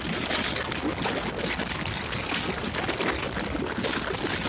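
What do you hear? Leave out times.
Wind rushing and buffeting against the microphone at an open window of a moving car, over road noise.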